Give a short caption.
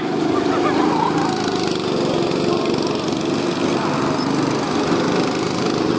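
Small engines of fairground go-karts running steadily as several karts drive laps past close by.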